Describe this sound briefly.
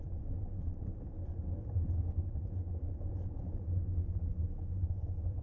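Steady wind rumble buffeting the microphone of a camera carried on a mountain bike in motion, with faint scattered clicks.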